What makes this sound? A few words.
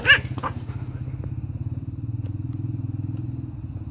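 dog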